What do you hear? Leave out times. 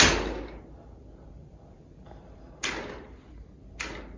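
Three sharp knocks over a low background.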